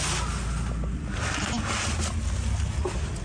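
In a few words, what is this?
goat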